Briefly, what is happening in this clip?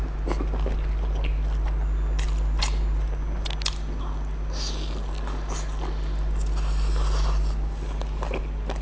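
Eating a large stuffed bun dipped in chili sauce: wet bites, chewing and lip smacks with many sharp mouth clicks, over a steady low hum.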